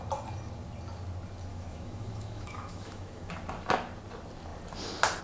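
Vinegar trickling faintly from a plastic bottle into a glass jar of water, with a few light clicks of the bottle and jar being handled, over a low steady hum.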